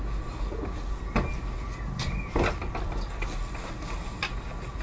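Handling noise: three light clicks and knocks spread a second or two apart, over a steady low rumble.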